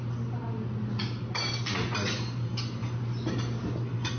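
Spoons and forks clinking against plates and serving bowls as several people eat at a table, in a few sharp clinks with the most about halfway through. A steady low hum runs underneath.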